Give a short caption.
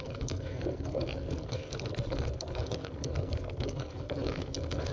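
Bicycle jolting slowly up steep cobblestones: tyres drumming on the stones and the bike rattling in a dense, irregular patter of clicks and knocks over a steady rumble.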